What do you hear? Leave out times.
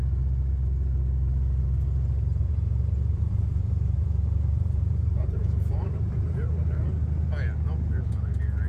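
A side-by-side buggy's engine running with a steady low drone as it drives along a dirt farm track.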